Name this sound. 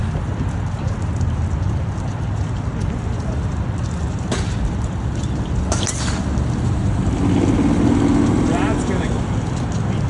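golf drive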